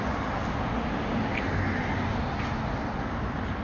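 Steady road traffic noise from cars passing on a wide multi-lane city road, an even wash of tyre and engine sound.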